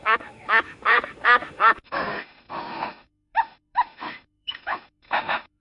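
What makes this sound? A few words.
duck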